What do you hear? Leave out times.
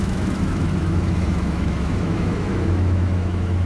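Diesel train on the Philippine National Railways line running with a steady low engine drone.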